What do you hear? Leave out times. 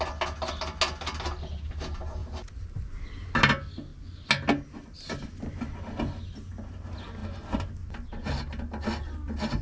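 A hand tap cutting M7 threads into the steel oil-pan flange holes: irregular metal scraping and clicking as the tap is turned back and forth.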